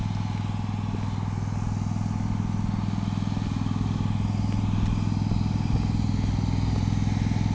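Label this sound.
engine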